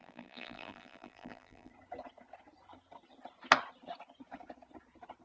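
CO2 forced back through the clogged liquid tube of a stainless homebrew keg, gurgling and bubbling up through the beer as it blows out the packed hop sediment. The bubbling is strongest in the first three seconds and gets fainter after a sharp click about two-thirds of the way through.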